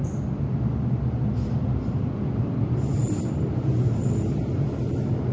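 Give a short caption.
MTR Island Line train running in an underground station behind the platform screen doors: a steady low rumble.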